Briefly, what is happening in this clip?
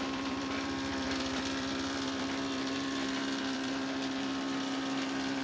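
Woodworking machine running with a steady motor hum.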